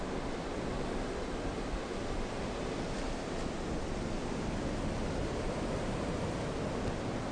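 Surf breaking along the beach: a steady, even rush of waves, with some wind.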